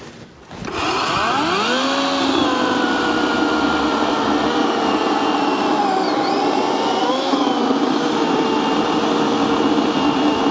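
60V Toro Flex Force battery-electric chainsaw: after about a second and a half its motor spins up with a rising whine. It then runs at a steady, loud pitch while the chain cuts through a log, with a brief wobble in pitch about seven seconds in.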